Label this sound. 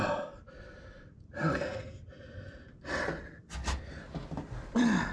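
breathing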